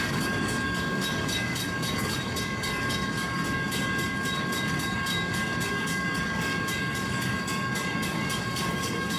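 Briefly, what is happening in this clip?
Loaded flatcars of a freight train rolling past close by: a steady rumble of steel wheels on rail.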